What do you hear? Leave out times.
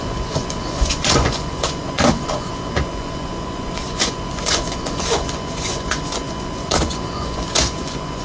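Trading cards in rigid plastic holders clacking and tapping against each other and a tabletop as stacks are handled and sorted.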